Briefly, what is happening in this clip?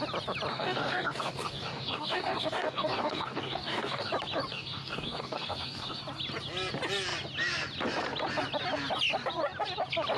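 A flock of chickens and ducklings feeding: dense, rapid pecking clicks on plastic feeders, with clucking throughout.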